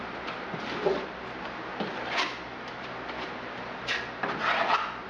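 Uneven scraping and rubbing strokes of a hand and small putty knife spreading thick, buttery rubberized waterproofing membrane over the board seams of a shower niche. The strokes come closer together in the second half.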